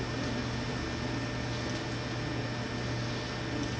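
Room tone: a steady low electrical hum with a faint hiss underneath.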